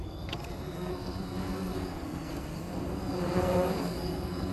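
Quadcopter drone's electric motors and propellers running with a steady buzz and whine, growing somewhat louder a little past halfway.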